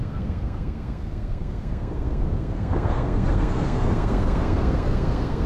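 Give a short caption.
Wind buffeting the microphone over the steady wash of surf on the shore.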